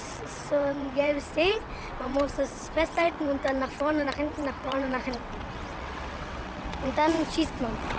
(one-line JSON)
{"title": "how to use a waterpistol", "date": "2011-04-26 11:02:00", "description": "kids talking about their waterpistols", "latitude": "52.55", "longitude": "13.38", "altitude": "41", "timezone": "Europe/Berlin"}